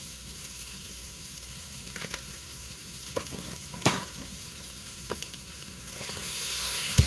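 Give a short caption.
Chicken breast pieces sizzling on an electric waffle maker: a steady hiss with scattered clicks and knocks.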